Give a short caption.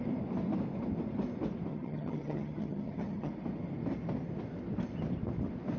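Kalka–Shimla narrow-gauge toy train running, heard from an open carriage window: a steady rumble and rattle of the carriage with many irregular clicks and clatters from the wheels on the track.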